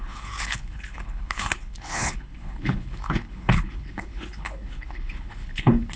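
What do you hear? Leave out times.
A man biting into and chewing a mouthful of loaded pizza with a crusty base: irregular soft crunches and wet mouth clicks, spread out over the whole stretch.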